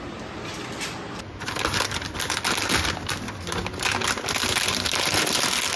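Crinkling and tearing of a plastic hot pot soup-base packet (Haidilao mushroom soup) as it is handled and torn open. The crackly rustling starts about one and a half seconds in and keeps on.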